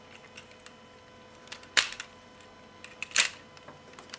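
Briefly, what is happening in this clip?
Hard plastic parts of a Sixshot Transformers toy clicking and clacking as it is transformed by hand into wolf mode: irregular sharp clicks, singly and in quick clusters, as joints snap and parts knock together.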